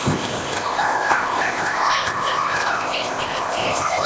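Overlapping distant shouts and calls from players and sideline spectators across an outdoor soccer field, too far off to make out, with one long drawn-out call about a second in, over steady outdoor noise.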